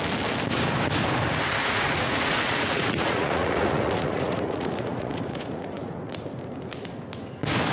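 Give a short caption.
Professional aerial fireworks shells bursting overhead: a string of loud booms, each trailing off in a long echoing rumble.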